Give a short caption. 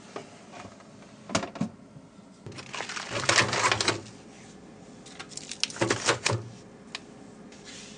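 Freezer drawers being pulled out and pushed shut while plastic-bagged food and containers are handled: irregular clicks, knocks and crinkling rustles.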